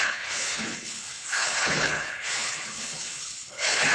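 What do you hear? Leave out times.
A woman breathing hard while doing crunches.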